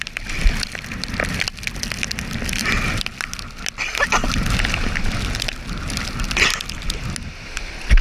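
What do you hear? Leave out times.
Choppy lake water sloshing and splashing against a waterproof action camera's housing at the waterline, an irregular run of wet slaps and knocks.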